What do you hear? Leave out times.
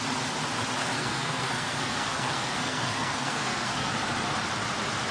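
Small stream rushing steadily over stones and low cascades.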